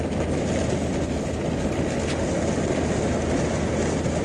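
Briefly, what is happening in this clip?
Rain falling on a car's roof and windows, heard from inside the car as a steady, dull rush with a few faint ticks of single drops.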